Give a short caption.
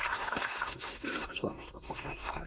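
Packed crushed ice being bitten, squeezed and handled, with many small crackles and clicks and water dripping into a metal pot.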